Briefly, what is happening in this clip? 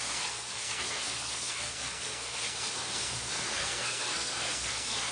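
Dog grooming blower dryer running steadily, its hose blasting air over an American bully puppy's coat to dry it: a loud, even rushing hiss over a faint low motor hum.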